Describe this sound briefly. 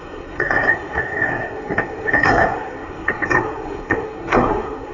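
8-inch steel face mill being fitted onto a horizontal boring mill's spindle nose.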